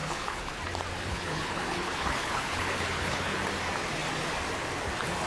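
Surf washing onto a beach: a steady, even wash of noise with a faint low hum underneath and a few light clicks.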